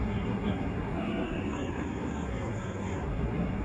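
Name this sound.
outdoor ambience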